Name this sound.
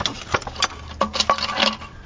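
hand tools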